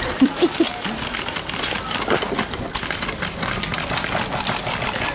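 Airsoft electric guns firing in rapid bursts, a dense, irregular rattle of sharp clicks.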